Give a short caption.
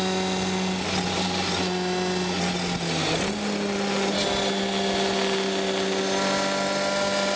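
Engine of an open-cockpit Lotus Seven-style race car at racing speed, heard from the cockpit.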